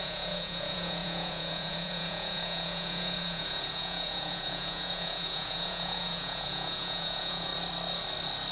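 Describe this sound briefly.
Milwaukee M18 FUEL FPD3 (2904) brushless hammer drill on an 8.0 Ah battery, boring a core bit into a brick-and-mortar wall.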